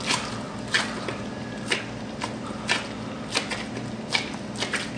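Gloved hands squeezing and patting a ball of raw ground pork stuffed with fillings, giving faint, irregular wet squishes and clicks about once or twice a second.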